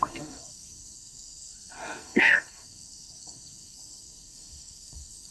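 Liquid poured from a plastic bottle into a clay cup, stopping about half a second in. A little over one and a half seconds in comes a soft breath, then a single short, loud burst of breath from a person.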